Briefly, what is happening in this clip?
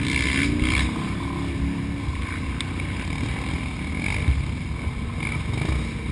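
Can-Am Outlander ATV engine running under way, its pitch rising and falling as the throttle is worked, heard from an onboard camera with wind on the microphone.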